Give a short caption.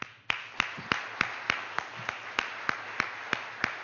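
Audience applause.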